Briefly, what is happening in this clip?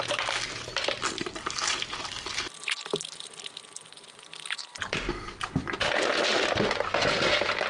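Close-up eating sounds of crispy fried chicken being bitten, torn apart and chewed: irregular crackling crunches and chewing. The segments are spliced together, so the sound changes abruptly several times.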